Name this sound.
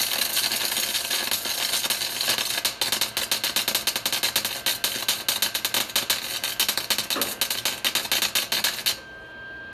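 welder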